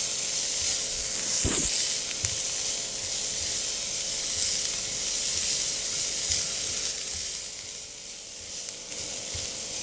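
Chopped onions, green chilli and garlic sizzling in a little oil in a nonstick frying pan, stirred with a spatula that scrapes and taps the pan now and then. The onions are being fried until they turn pinkish, and the sizzle eases slightly about seven and a half seconds in.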